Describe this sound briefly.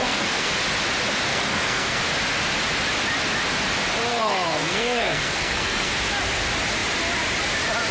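Steady loud rush of water pumped up the FlowRider wave simulator's surface.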